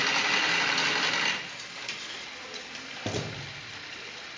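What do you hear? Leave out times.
Chain link fence weaving machine running in repeated cycles.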